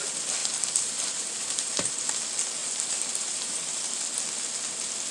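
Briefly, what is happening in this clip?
Chicken birria tacos frying on a flattop griddle: a steady sizzle with light crackling as the tortillas crisp.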